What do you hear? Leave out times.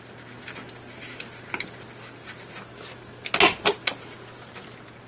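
Handheld corner rounder punch pressed on cardstock.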